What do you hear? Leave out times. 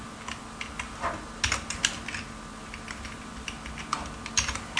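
Computer keyboard typing: scattered keystrokes and short runs of clicks over a steady low hum.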